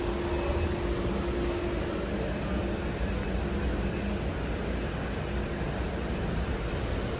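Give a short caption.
Steady city street traffic noise: a low rumble of vehicle engines.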